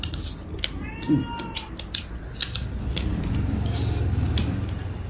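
A domestic cat meows once, a single drawn-out call about half a second in, over scattered clicks of chopsticks against a porcelain rice bowl. A low rumble swells in the middle.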